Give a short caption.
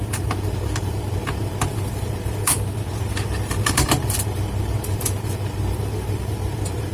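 Sparse small clicks and taps of a screwdriver working screws out of a laptop's plastic underside case, with a few sharper clicks, over a steady low hum.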